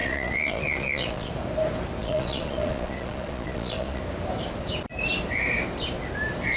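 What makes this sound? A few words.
bird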